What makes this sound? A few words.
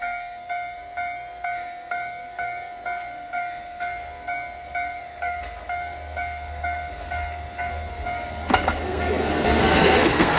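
train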